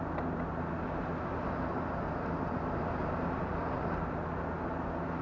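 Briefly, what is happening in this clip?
Car engine hum and tyre noise heard from inside the cabin, steady while driving.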